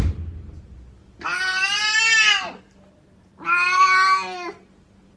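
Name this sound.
cat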